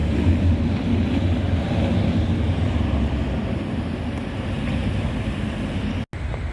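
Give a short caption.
Busy street traffic: car and van engines and tyres running steadily, with V3A articulated electric trams passing close by, the level swelling and easing as vehicles go past.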